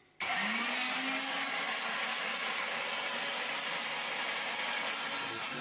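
Electric meat grinder switched on about half a second in: its motor spins up with a rising hum and then runs steadily while grinding vegetables such as carrot, cutting off near the end.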